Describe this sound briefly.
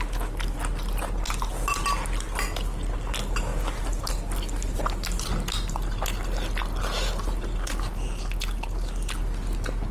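Close-up mouth sounds of people eating chicken curry and fried rice by hand: chewing and biting, heard as many scattered short clicks and smacks.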